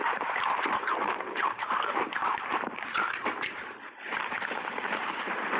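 Shaved ice being crunched and chewed in big mouthfuls, a dense run of crisp crackles and crunches with a short lull about four seconds in.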